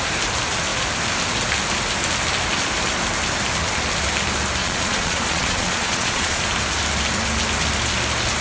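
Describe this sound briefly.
Steady rain falling on a garden's broad-leaved plants, lawn and swimming pool, an even hiss of many drops with no let-up.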